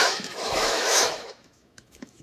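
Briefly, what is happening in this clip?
Leather handbags with metal chain straps (a Chanel 2.55 Reissue 226 and a Dior Caro) being handled on a table.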